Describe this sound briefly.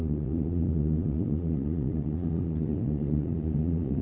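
Steady cabin drone of an Airbus A320-214 in flight, its CFM56-5B turbofan engines and the airflow heard from a window seat as a constant low rumble.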